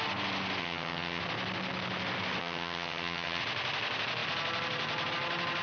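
Steady drone of a propeller fighter plane's engine with rapid machine-gun fire rattling through it.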